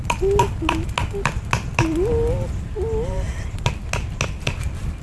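Machete chopping a wooden stick: a quick run of sharp chops about a quarter-second apart, a pause of about two seconds, then four more.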